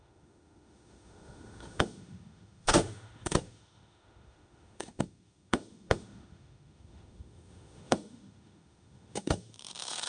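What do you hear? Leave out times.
Display fireworks going off: many sharp bangs at irregular intervals, some in quick clusters.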